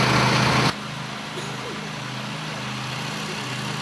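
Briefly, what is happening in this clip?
Fire truck's diesel engine running steadily with a low hum.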